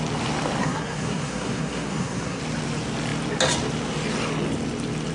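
Chow mein noodles and vegetables sizzling in a large pan as they are tossed and stirred with wooden spatulas. A single sharp knock about two-thirds of the way in.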